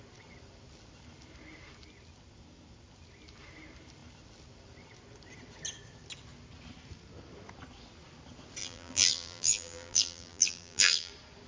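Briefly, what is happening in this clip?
Baby long-tailed macaque crying in short, high-pitched distress squeals as an adult pulls at it. A few scattered squeals come first.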